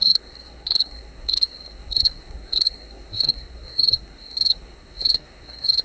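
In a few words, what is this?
cricket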